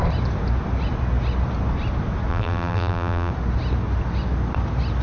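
Birds calling in the background, a short high chirp repeated about twice a second over low steady outdoor noise. A single sharp click sounds near the end.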